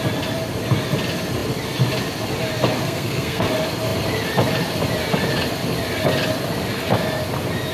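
Subway station escalator running: a steady mechanical hum with a held tone and a sharp clack repeating evenly a little more than once a second.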